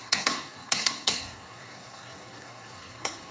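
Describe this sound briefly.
Metal spatula clinking and scraping against a metal pot while stirring crabs in coconut milk.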